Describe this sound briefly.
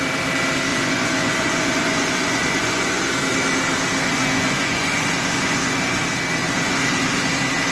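A loud engine running steadily, with a constant high whine over a lower hum.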